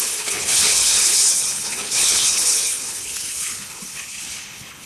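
A 14-head multihead weigher running on small metal springs, giving dense bursts of metallic rattling hiss about a second and a half apart. The sound fades over the last couple of seconds.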